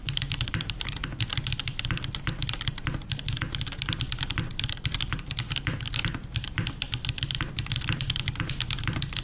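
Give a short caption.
Continuous fast typing on a custom tenkeyless mechanical keyboard: lubed SP-Star Polaris White linear switches on a polycarbonate plate, burger top mount with no foam, GMK Ursa doubleshot ABS keycaps, giving a quick stream of key clacks.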